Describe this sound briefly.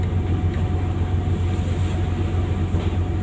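Fishing boat's engine running steadily: a constant low drone with a few steady higher tones.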